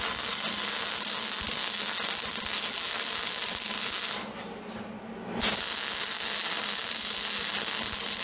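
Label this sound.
welder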